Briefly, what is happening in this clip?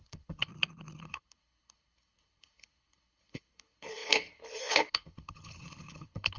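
Food-preparation sounds: a spoon scraping the skin off fresh ginger on a wooden chopping board in a run of short strokes, among other scraping noises and short taps and knocks of utensils.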